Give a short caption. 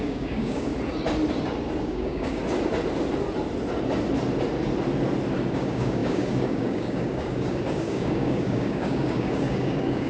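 New York City IRT subway train running along a station platform: a steady heavy rumble with wheels clacking over the rail joints.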